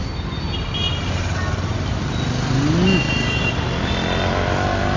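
Busy road traffic: scooters, motorcycles and cars passing close by with engines running, and one engine note rising about two and a half seconds in.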